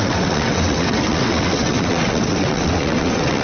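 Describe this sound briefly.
GNR N2 0-6-2 tank steam locomotive running on the line, heard from the footplate: a loud, steady, dense noise of the engine working and the wheels on the rails.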